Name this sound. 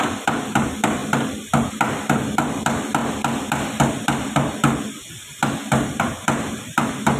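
hammer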